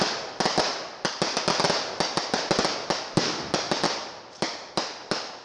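A string of firecrackers going off in quick, irregular succession, several sharp bangs a second, slackening briefly about four seconds in before picking up again.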